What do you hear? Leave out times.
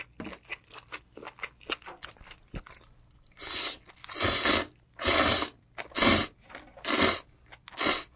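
A person eating spicy cold noodles with chewy horned turban shell meat close to the microphone.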